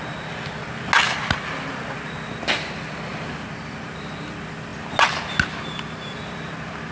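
Softball bat striking the ball twice, about four seconds apart, each a sharp crack followed under half a second later by a smaller knock. A fainter knock comes between the two hits.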